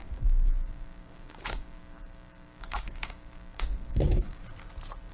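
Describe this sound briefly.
Foil card-pack wrapper being torn open by hand in nitrile gloves: an irregular series of sharp crinkles and crackles.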